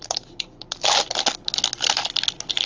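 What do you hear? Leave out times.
Trading cards and their plastic packaging handled close to the microphone.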